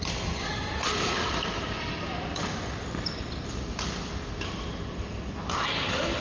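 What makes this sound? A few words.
badminton racket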